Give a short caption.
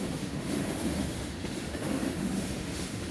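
Freight train cars (tank cars and flatcars) rolling past close by at steady speed: a loud, continuous rumble of steel wheels on rail, with scattered clicks as the wheels cross rail joints.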